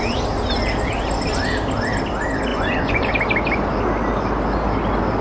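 Several birds chirping and calling over a steady background rumble. About one and a half seconds in comes a run of arched whistled notes, followed by a quick series of short notes. A rapid high pulsing call fades out early on.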